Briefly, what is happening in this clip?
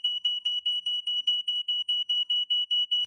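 Smoke alarm sounding: a shrill, high-pitched tone beeping in rapid pulses without a pause.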